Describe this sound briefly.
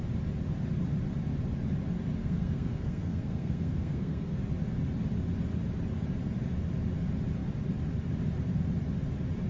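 Steady low rumbling noise, even and unchanging throughout, with no separate events in it.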